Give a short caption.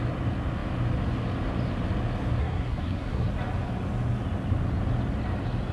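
Steady low outdoor rumble by the sea.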